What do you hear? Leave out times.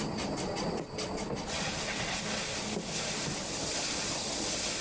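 Narrow-gauge steam locomotive Spreewald under way, its exhaust beating rapidly and evenly over a steady hiss of steam.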